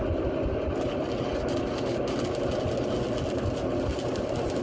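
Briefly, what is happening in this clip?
Lincoln Idealarc 250 transformer welder humming steadily.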